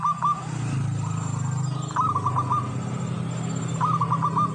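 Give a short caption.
Zebra dove (perkutut) cooing.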